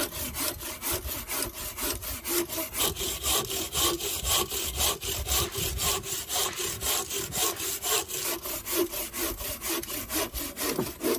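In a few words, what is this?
bow saw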